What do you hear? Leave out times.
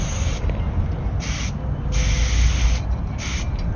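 Aerosol spray paint can hissing in a series of short and longer bursts as paint is sprayed through a four-needle skinny cap adapter.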